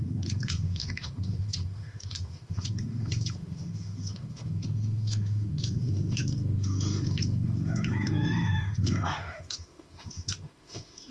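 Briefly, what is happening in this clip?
Close-up chewing and lip smacking while eating banana cue, sticky deep-fried caramelized saba banana.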